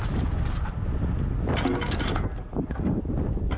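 Steel tow chain clinking and rattling against metal as it is handled, in three bunches of clanks: at the start, about one and a half seconds in, and at the end. A steady low rumble runs underneath.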